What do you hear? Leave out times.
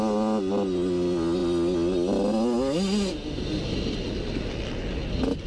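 Motocross bike engine heard from a camera mounted on the bike, revving up and falling back again and again as the rider accelerates, shuts the throttle and shifts around the track, with brief drops where the throttle is chopped.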